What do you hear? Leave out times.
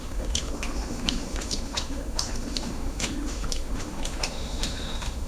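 Close-miked chewing of roti with palak paneer and syrupy rasgulla.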